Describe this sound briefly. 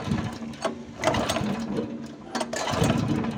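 Small petrol engine on a grass chopper being pull-started with its recoil starter: the cord and starter mechanism rattle as the engine is cranked over in two swells, without catching.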